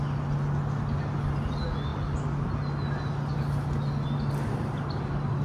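Steady rushing outdoor background noise with a few faint, short bird chirps.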